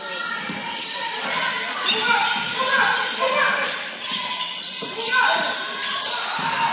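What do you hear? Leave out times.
Spectators talking and calling out in a gymnasium during play, many voices overlapping with echo, while a basketball bounces on the hardwood court.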